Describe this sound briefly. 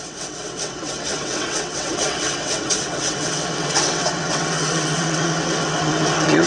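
Steady hiss of background noise with a low hum under it, broken by a few short knocks.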